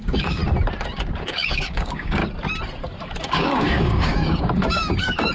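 Knocks and clatter of handling gear on a small fiberglass boat, with wind buffeting the microphone. Near the end, gulls give a run of quick, repeated calls.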